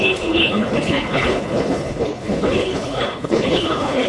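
Running noise inside a JR Kyushu 817 series electric train at speed: a steady rumble of wheels on the rails, heard from the passenger cabin.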